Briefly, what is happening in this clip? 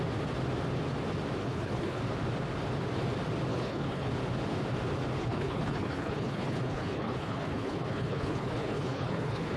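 Cabin noise of a 2012 Volkswagen up! cruising at speed: steady road and wind noise over the drone of its 1.0-litre three-cylinder petrol engine.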